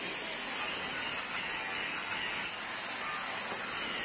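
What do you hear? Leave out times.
Electric arc welding on a steel beam frame: a steady sizzling hiss from the arc that carries on without a break.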